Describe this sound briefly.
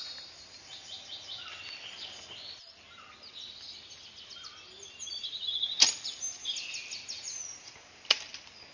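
Birds chirping and whistling, many short calls and rising and falling whistles overlapping.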